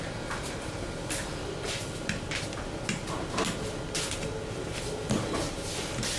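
Scattered light clicks and taps of small tools and parts being handled on a workbench, the loudest about five seconds in.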